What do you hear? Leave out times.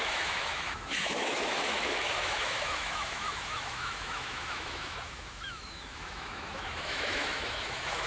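Ocean surf.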